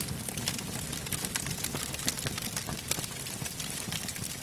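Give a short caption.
Wood fire burning in a fireplace.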